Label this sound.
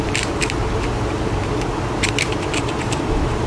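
squirrel chewing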